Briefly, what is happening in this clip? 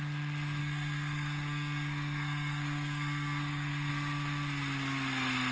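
Electric RC plane's brushless motor and propeller at full power, heard from a camera mounted on the plane.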